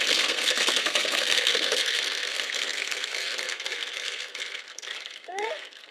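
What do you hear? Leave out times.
Push-down spinning top toy with a clear dome of loose plastic balls, spun up by its plunger.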